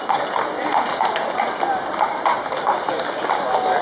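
Hooves of several cavalry horses clip-clopping, sharp irregular knocks about three a second, with voices in the background.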